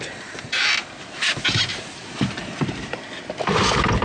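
Soft rustling and a few light knocks as a person shifts on a cushioned bench and reaches down to the white wooden slatted pull-out frame beneath it, with a louder scraping rustle near the end as he takes hold of the frame.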